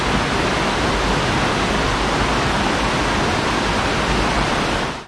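Uracher Wasserfall, water pouring over its mossy rock ledge: a loud, steady rushing, close by, that cuts off suddenly about five seconds in.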